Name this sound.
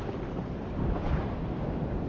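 wind and water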